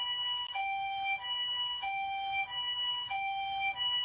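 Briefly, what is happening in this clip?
Ambulance siren recording played from an iPhone speaker.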